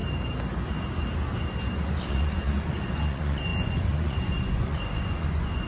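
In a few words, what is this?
background rumble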